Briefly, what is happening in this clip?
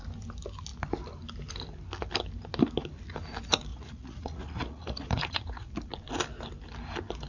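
Children biting and chewing crispy fried chicken drumsticks: a steady run of crunches from the fried batter.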